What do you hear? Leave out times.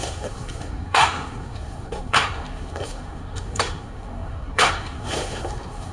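A hand-held blade slicing through a water-filled plastic milk jug.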